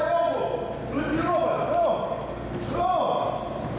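Wordless voice sounds that rise and fall in pitch, several times over, during close grappling on a mat.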